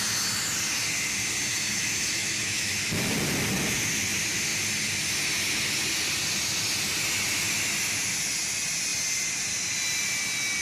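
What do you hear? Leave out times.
Jet dragster's jet engine running steadily at high power with a high whine, broken by sudden louder afterburner blasts that shoot flame from the exhaust.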